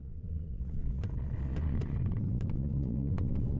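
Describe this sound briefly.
Tow plane's piston engine at takeoff power and the rush and rumble of an aerotow takeoff roll, heard from inside a glider's closed canopy.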